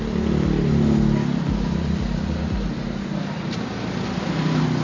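Engine of a motor vehicle running close by, its pitch rising and falling, loudest about a second in and swelling again near the end.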